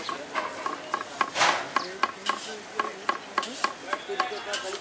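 Knife slicing bell peppers on a wooden chopping board: a quick, even run of blade taps about four or five a second, with one longer, louder rasp about one and a half seconds in.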